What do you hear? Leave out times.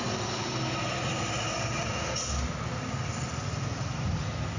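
Road traffic.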